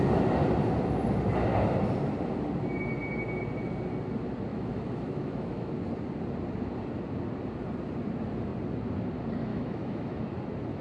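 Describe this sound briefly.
Sendai Subway Namboku Line 1000-series train pulling out and accelerating past. The traction motors' whine rises steadily in pitch as it gathers speed and is loudest as the cars go by.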